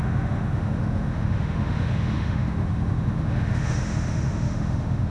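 Honda Deauville motorcycle's twin-cylinder engine running steadily under way through a bend, heard from the rider's seat, with steady road and wind noise.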